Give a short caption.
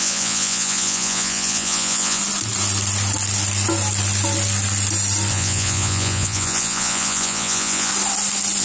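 Egg chicken chow mein sizzling steadily in a nonstick frying pan over high heat, while a wooden spatula stirs and tosses the noodles, chicken and egg in the pan.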